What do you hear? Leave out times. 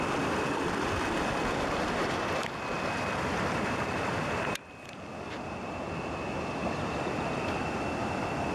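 River water rushing over rock ledges and small cascades: a steady, even rush.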